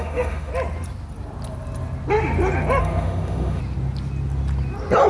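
Dogs barking and yipping faintly, with one louder, sharper bark about four and a half seconds in.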